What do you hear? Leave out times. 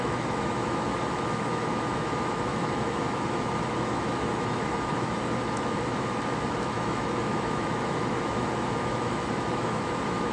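Steady fan whir with a constant high whine.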